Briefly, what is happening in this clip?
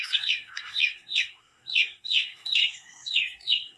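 Backyard chickens.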